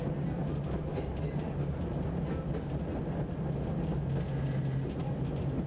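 Tatra T6 tram running along the track, heard from inside the passenger cabin: a steady low hum with rattling wheel-on-rail noise.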